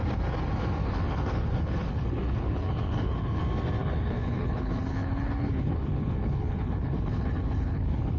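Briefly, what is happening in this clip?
KTM Duke 390's single-cylinder engine pulling hard under acceleration.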